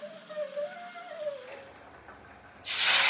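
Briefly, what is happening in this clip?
Kitchen clatter of dishes and utensils.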